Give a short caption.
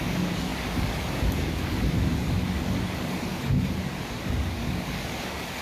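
Steady heavy rain falling.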